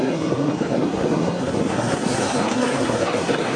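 Vintage electric tram running along its track, a steady noise of wheels on rail.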